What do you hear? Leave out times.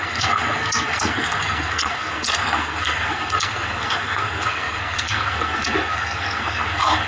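Close-up eating sounds of people eating rice and curry with their hands: irregular wet clicks and smacks of chewing and of fingers mixing rice on plates, over a faint steady hum.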